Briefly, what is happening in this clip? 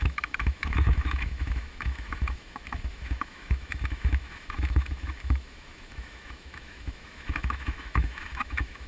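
Mountain bike ridden at speed over a dirt and sand forest track: wind buffets the action camera's microphone while the tyres roll over the ground, with frequent short rattles and knocks from the bike over bumps.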